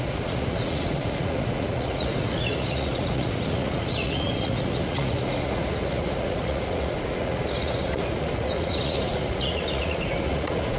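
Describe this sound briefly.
Forest ambience: a steady low background hiss with scattered short chirps of small birds.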